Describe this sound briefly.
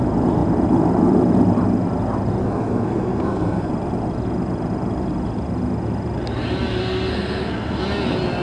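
Sikorsky S-64 Air-Crane heavy helicopter hovering low over a lake, filling its tank through its snorkel: steady rotor and turbine noise.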